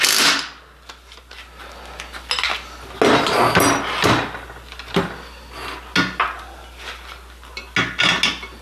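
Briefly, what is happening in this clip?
Cordless DeWalt impact driver hammering bolts tight in several bursts.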